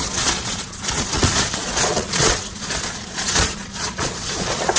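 Thin clear plastic bag crinkling and rustling in irregular crackles as it is crumpled and pulled open by hand.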